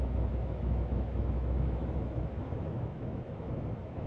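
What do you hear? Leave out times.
Inside the cab of a MAN TGX 500 hp truck cruising at about 80 km/h: a steady low drone of engine and tyre rumble on the road.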